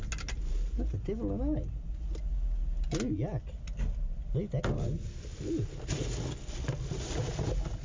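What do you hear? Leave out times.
Plastic garbage bags rustling and crinkling as rubbish is pulled about and sorted by hand, over a steady low rumble.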